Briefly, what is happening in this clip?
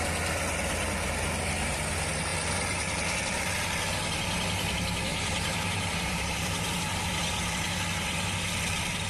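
Several diesel-electric freight locomotives pulling a loaded train under power.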